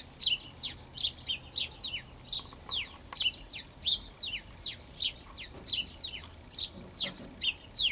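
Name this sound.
sparrow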